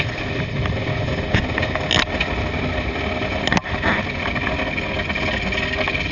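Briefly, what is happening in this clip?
Kiddie roller coaster car rolling along its track.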